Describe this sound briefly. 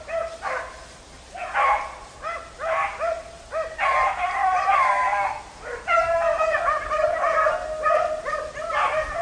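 A pack of beagles baying as they run a rabbit's scent trail.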